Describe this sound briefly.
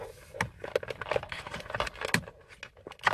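A Ford Mondeo Mk4 Bluetooth module's plastic case and wiring plug being handled: irregular clicks, scrapes and rustling.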